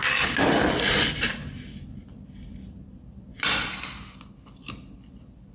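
A sigh and the rustle of small parts being handled, then one sharp clack of a hard object set down on a tabletop about three and a half seconds in, followed by a couple of faint clicks.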